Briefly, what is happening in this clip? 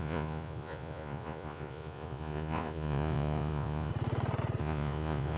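Small motorcycle engine running steadily as the bike is ridden along a rough dirt track.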